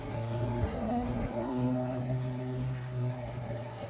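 A motor running with a steady low hum that holds nearly one pitch, fading a little before the end.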